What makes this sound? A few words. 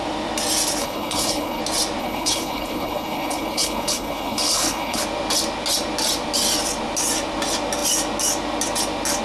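kitchen utensils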